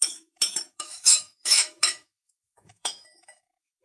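Metal kitchen utensil scraping and clinking against mixing bowls while cake batter ingredients are being combined: about six quick strokes, then one more about three seconds in.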